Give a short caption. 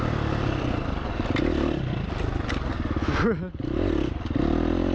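Dirt bike engine running under throttle while riding over a loose gravel trail, with sharp clatters from stones now and then.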